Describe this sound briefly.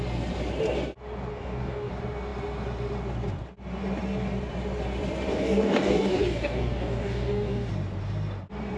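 Bobcat tracked skid steer working a box grader over a dirt trail.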